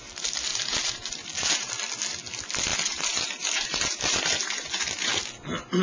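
A trading-card pack wrapper being torn open and crinkled in the hands: a dense, crackly rustle full of small clicks for about five seconds. Near the end there is a short voiced sound that falls in pitch.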